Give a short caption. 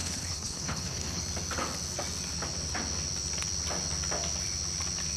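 Amazon rainforest insect chorus: a steady, shrill, high-pitched drone, with scattered faint clicks and ticks.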